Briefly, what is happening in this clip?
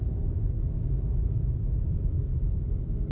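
Steady low rumble of a vehicle on the move, engine and road noise heard from on board.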